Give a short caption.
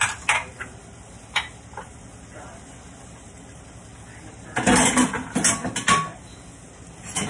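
Dry fusilli pasta being poured and shaken into a glass bowl.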